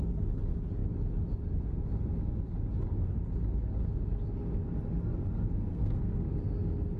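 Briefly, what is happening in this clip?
Airbus A320 passenger-cabin noise during the landing rollout and turn-off: a steady loud engine hum over a low rumble of the wheels on the runway, with a droning tone running through it.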